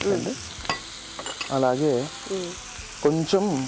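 Chopped onions and green chillies sizzling as they fry in oil in a pan, with a few clicks of a wooden spatula stirring against the pan about a second in.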